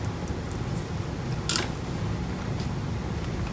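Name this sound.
wire handling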